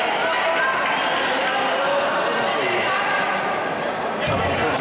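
Basketball court sounds in a large echoing hall: a ball bouncing on the hardwood floor, with a few low thuds, amid voices. Shoes squeak briefly on the floor near the end.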